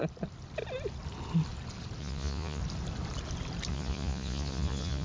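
Steady rushing and trickling of shallow sea water, with a low rumble underneath and a few short voice sounds at the start.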